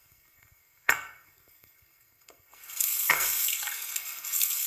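Water being poured into a saucepan of simmering minced-meat tomato sauce, a steady hissing pour of about two seconds near the end. A single sharp knock about a second in.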